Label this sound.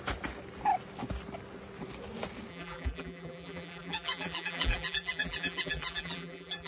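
rattle toy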